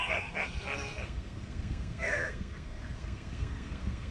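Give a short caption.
Birds in an aviary calling.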